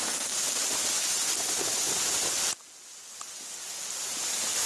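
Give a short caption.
Heavy hail pelting the ground, vegetation and a road: a loud, dense hiss of countless small impacts.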